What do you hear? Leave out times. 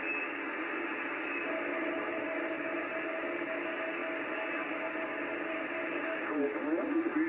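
Shortwave receiver audio from a FunCube Dongle SDR with an HF up-converter, demodulating the 20 m amateur band in sideband mode.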